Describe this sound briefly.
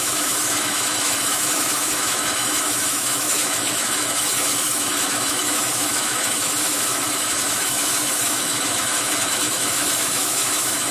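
Drill press running a 220-grit sanding mop while a wooden coaster is pressed against it for final sanding: a loud, steady whir with a constant motor hum.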